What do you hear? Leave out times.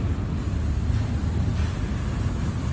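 Double-stack intermodal freight train's well cars rolling past close by: a steady low rumble of steel wheels on rail.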